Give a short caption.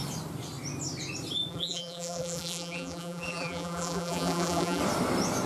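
Many caged songbirds chirping in short, rapid calls, over a steady low rumble.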